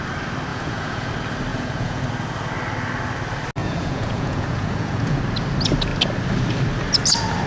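A baby monkey squeaking: a few short, high-pitched squeaks in the second half, the loudest near the end, over a steady low background rumble.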